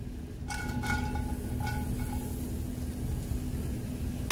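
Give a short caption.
Small metal kitchenware knocking.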